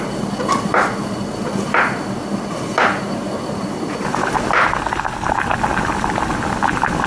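A chef's knife slicing through a king oyster mushroom and knocking on a wooden cutting board, five cuts about a second apart. Over the second half, liquid boiling in a glass saucepan gives a rapid run of small bubbling ticks and pops.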